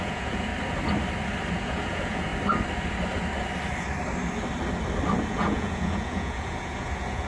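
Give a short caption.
Prusa XL 3D printer running quietly while printing its first layer: a steady soft hum of the printhead's motors and cooling fan.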